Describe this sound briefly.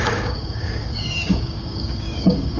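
Scattered metal clunks and scrapes as a Jeep 4.0 inline-six cylinder head is worked into place on the engine block.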